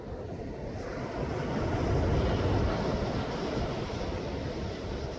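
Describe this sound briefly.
Gulf of Mexico surf on the beach.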